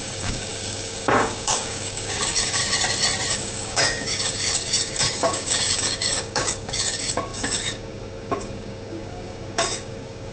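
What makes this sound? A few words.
frying pan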